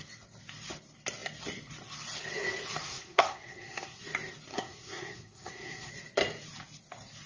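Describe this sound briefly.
Wheat-flour dough being kneaded by hand in a stainless steel plate: irregular soft knocks and clinks of the metal plate as the dough is pressed and turned.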